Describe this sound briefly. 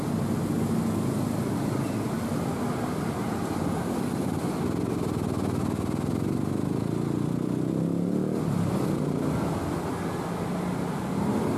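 Steady engine rumble and road traffic noise.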